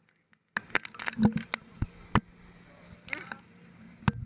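Sea spray and water splashing against an action camera riding on a towed banana boat, with many sharp knocks as water hits the camera. It starts suddenly about a second in.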